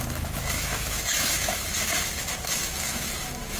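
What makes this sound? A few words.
bubble wrap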